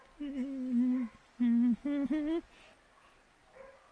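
A man humming a tune with his mouth closed in two short phrases, falling quiet about two and a half seconds in.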